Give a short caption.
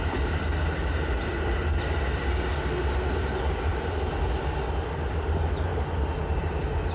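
E217 series electric train running away along the track: a steady low rumble with a faint steady hum.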